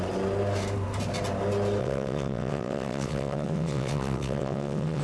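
Peugeot 106 Rallye's four-cylinder engine heard from inside the cabin, pulling at a steady pitch. In the second half the revs rise and fall twice as the driver accelerates and lifts off.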